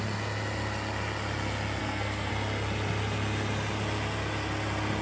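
Tractor diesel engine running steadily, with a constant low hum and no revving.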